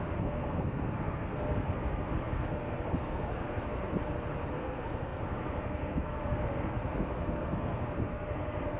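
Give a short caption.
Honda CB125F's small single-cylinder engine running on the move, mixed with rushing wind and road noise.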